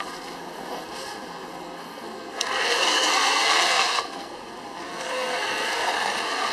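Radio-controlled toy tank driving: its small electric drive motors and plastic tracks running and scraping over the pavement, with two louder spells, about two seconds in and again about four and a half seconds in.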